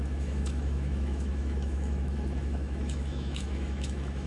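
A person chewing a mouthful of biryani, with soft wet mouth clicks every second or so, over a steady low hum.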